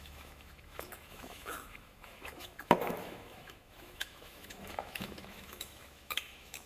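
Eating sounds: chewing and mouth noises as kimbap is eaten, with scattered light clicks of tableware being handled and one sharp click a little before halfway.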